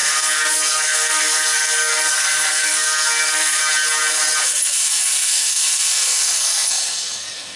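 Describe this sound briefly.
Angle grinder driving a diamond core drill bit dry into a hard ceramic tile: a loud, steady motor whine over gritty grinding hiss.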